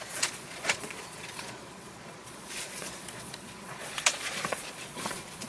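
Dry leaf litter rustling and crackling as someone moves over it and handles a jackfruit: scattered sharp crackles, with the loudest snap and a quick run of crackles about three and a half seconds in.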